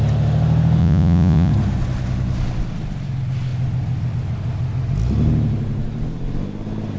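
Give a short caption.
Engines revving up and down under load as a yellow Jeep Cherokee pulls a stuck pickup and trailer through soft sand on a tow strap.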